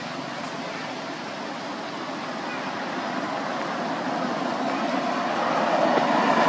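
A motor vehicle passing by: a steady engine and road rumble that slowly grows louder, peaking near the end.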